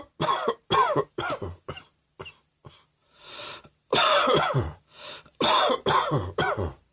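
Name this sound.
cough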